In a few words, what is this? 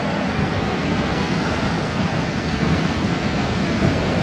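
ocean waves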